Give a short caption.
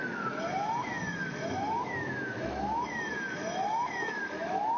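Siren sound.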